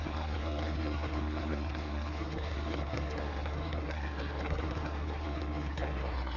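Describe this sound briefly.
Arctic Cat ATV engine running under way.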